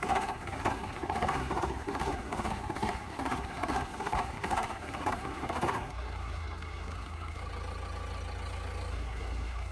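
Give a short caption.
Engine running, laid over a toy digger, which itself has no engine. It idles steadily with a low hum.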